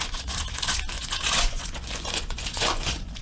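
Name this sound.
card pack wrapper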